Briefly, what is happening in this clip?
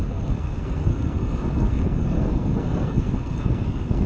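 Wind buffeting the microphone of a bicycle-mounted camera while riding, with tyre and frame rumble from the road.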